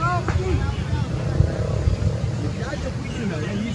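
Wind buffeting the microphone as a low, uneven rumble, with faint distant voices calling across an open field.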